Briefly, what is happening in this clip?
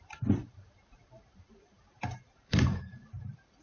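Scattered clicks and taps of a computer keyboard and mouse, about seven short separate strokes with quiet gaps between them.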